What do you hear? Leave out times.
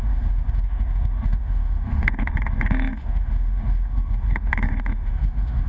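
BMW E30 rally car driven at speed, heard from inside the cabin: steady heavy engine and road noise.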